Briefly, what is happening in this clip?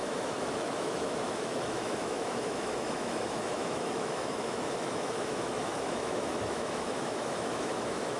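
Jet aircraft in flight: a steady, even rush of jet engine noise with faint high whistling tones.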